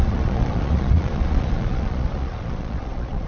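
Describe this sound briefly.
Steady heavy rain with several low rumbles of thunder rolling through.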